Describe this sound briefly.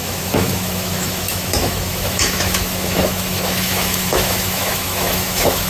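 Metal spatula scraping and knocking against a steel kadai while stirring onions frying in hot oil, over a steady sizzle.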